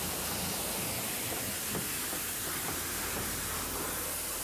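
High-pressure wand at a self-serve car wash spraying water against the side of a car: a loud, steady hiss with a low hum underneath.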